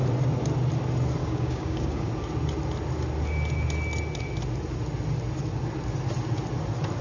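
Steady low hum, with faint scattered ticks and a thin high tone lasting about a second around three and a half seconds in.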